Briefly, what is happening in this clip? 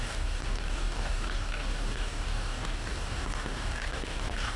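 Rain falling on an umbrella held overhead.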